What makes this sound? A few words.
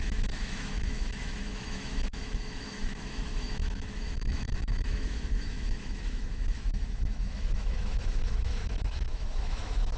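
jet engine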